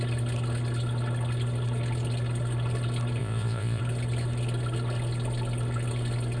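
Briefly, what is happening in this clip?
Insignia washing machine running a quick wash cycle.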